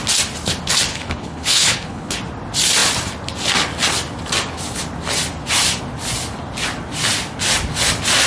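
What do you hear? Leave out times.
Sheepskin UGG boots stepping and shuffling on loose magazine pages over a concrete floor: a fast, continuous run of paper crackling and scraping, with a few louder steps.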